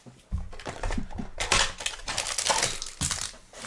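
A sealed plastic trading-card pack crinkling and rustling as it is handled, with short clicks. It starts about half a second in, with one sharper crackle a little over a second later.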